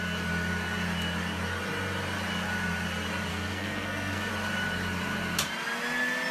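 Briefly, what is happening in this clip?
Hoover Junior U1012 upright vacuum cleaner, with its metal fan, running on carpet with a steady whine and a low drone from the brush drive.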